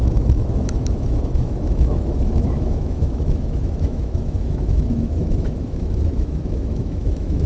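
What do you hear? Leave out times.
Close thunder.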